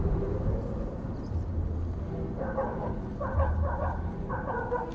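A dog barking repeatedly from about halfway, in short quick runs of barks, over a steady low rumble.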